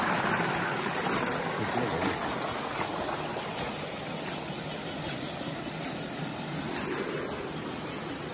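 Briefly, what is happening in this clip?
Water rushing steadily through a small concrete drainage channel.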